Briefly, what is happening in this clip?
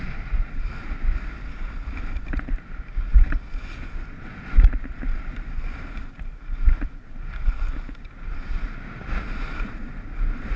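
Skis scraping and chattering over packed, bumpy snow, with wind rushing over the microphone and several sharp thumps as the skis hit bumps.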